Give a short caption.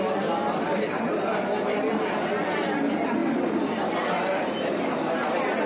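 Indistinct chatter of many people talking over one another in a crowded office.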